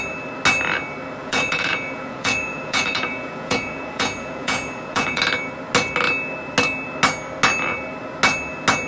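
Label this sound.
hammer and anvil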